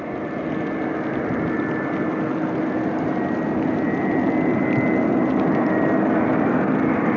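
Airbus A350-900 jet airliner approaching unseen through fog, its Rolls-Royce Trent XWB engines a steady rush with a whine, growing gradually louder as it comes nearer.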